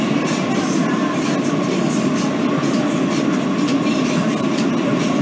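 Heard from inside a Kawasaki R160B New York City subway car: the train running at speed, with steady wheel and track noise and the clickety-clack of the rails.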